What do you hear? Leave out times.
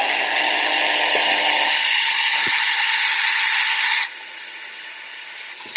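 Power drill boring a hole into a painted wooden car card box.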